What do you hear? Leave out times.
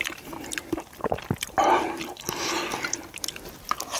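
A man eating close to the microphone: chewing and biting food with irregular crunches and quick mouth clicks throughout.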